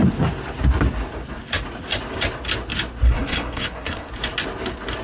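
Irregular sharp clicks and light taps, several a second, from hands working an 8 mm nut off a tail-light mounting stud.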